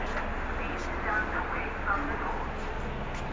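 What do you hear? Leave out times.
Delhi Metro train at a station.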